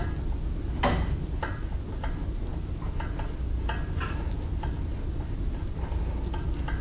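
Scattered light metallic clicks and clinks of a hand tool working the mounting bolts on a steel surface grinder attachment, some coming in short clusters, over a steady low hum.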